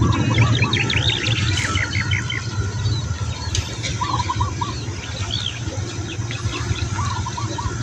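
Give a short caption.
Small birds chirping, with quick repeated trilling runs throughout, over a steady low rumble.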